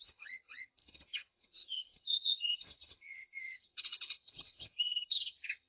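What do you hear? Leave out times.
Male tledekan gunung (sulingan gunung) flycatcher singing loudly and continuously: rapid, varied clear whistles, chirps and pitch glides, mixed with sharp clicks.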